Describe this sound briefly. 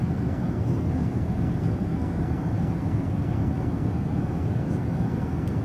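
Steady, even rumble of a jet airliner's cabin in flight, from the engines and the air rushing past the fuselage, heard from a window seat beside the engine.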